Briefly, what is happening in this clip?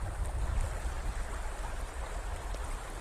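Shallow spring-creek riffle running over stones, a steady rush of flowing water with a low rumble underneath.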